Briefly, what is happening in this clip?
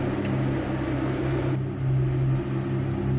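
Strong wind blowing, a steady low hum and howl under a rushing hiss.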